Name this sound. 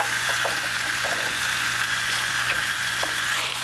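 frying pan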